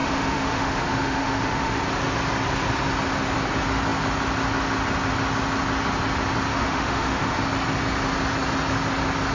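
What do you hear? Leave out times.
Loud, steady engine-room noise from running diesel machinery, with a constant hum.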